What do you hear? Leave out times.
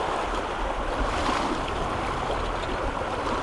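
Fast-flowing floodwater rushing steadily along a river that has burst over a footpath, a constant even wash of moving water.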